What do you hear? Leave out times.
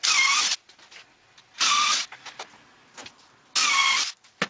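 Cordless drill running in about eight short bursts into wooden framing, each burst a whine that spins up and winds down, with knocks of wood and tools in between.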